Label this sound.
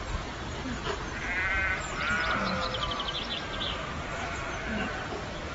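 animal calls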